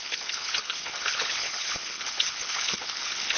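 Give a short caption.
Chicken meatballs frying in a little vegetable oil in a frying pan: a steady sizzle with many small crackles, as they are turned over with a fork.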